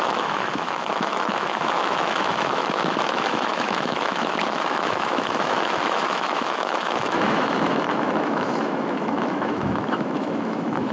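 Steady rain pattering on surfaces, an even hiss dotted with many small drop ticks.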